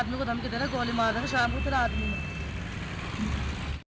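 A woman's voice speaking for about two seconds over steady street traffic noise, which goes on alone after she stops; the sound cuts off suddenly at the end.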